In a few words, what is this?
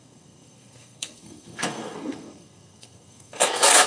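saucepan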